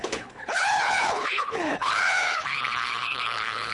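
A person screaming in loud, high-pitched yells, about three in a row, the pitch rising and falling, without words.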